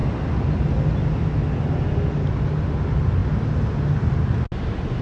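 Steady road-traffic and vehicle-engine noise with a low hum. The sound cuts out for an instant about four seconds in.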